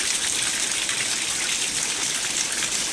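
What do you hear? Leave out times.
Heavy rain pouring steadily, with water streaming off a roof edge.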